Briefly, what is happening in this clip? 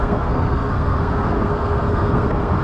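Wind buffeting an action camera's microphone on a moving e-bike.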